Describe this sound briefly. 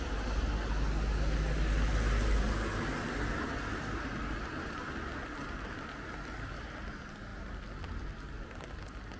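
A vehicle passing on a wet road.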